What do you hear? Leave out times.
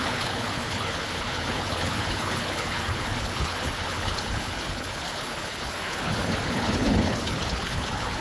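Heavy rain falling steadily on a wet concrete courtyard, an even hiss throughout.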